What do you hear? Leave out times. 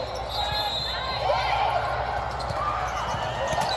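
Sounds of an indoor volleyball rally: scattered voices of players and spectators calling out, with the knocks of the ball being struck and bouncing and short high squeaks.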